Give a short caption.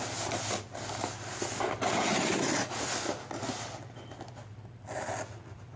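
Utility knife slicing along the packing tape of a cardboard poster box.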